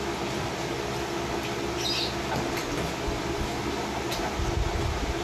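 Steady rushing noise with a faint low hum, and a few light clicks and taps from eating at the table.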